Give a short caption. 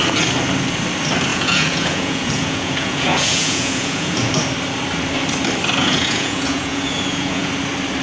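Heavy diesel machinery running steadily as a Komatsu PC200 excavator crawls up onto a truck's tilted steel deck, with a steady low engine hum.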